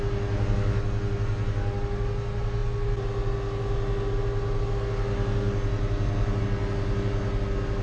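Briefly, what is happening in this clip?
John Deere 5085M tractor's four-cylinder diesel engine running steadily under load while it drives a Pöttinger Novadisc 265 disc mower cutting grass, heard from inside the tractor cab.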